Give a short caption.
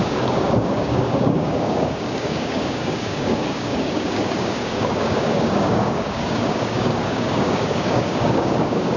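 Thunderstorm: heavy rain pouring down steadily, with rumbling thunder.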